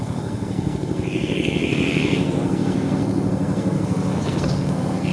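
An engine running steadily with a fast low pulsing, under two harsh, screechy sounds about a second long each, one about a second in and one near the end.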